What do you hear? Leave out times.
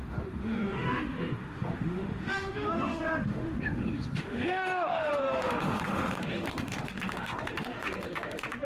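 Men's voices shouting across an outdoor football pitch.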